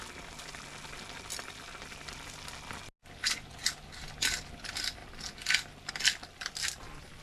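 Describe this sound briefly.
A pan of meat, potatoes and onion simmering on a gas hob.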